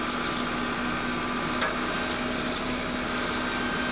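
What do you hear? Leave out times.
Doosan DH55 mini excavator's diesel engine running steadily while the hydraulics work the boom and bucket.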